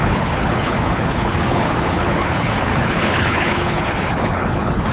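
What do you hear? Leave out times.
Passenger train running away along the tracks: a steady rumble and rail noise of the wheels.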